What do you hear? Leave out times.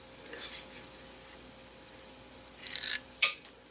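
Small brass model steam engine parts being handled and taken apart by hand on a bench: scattered clinks, scrapes and rubs of metal on metal. The clatters come in a few separate bunches.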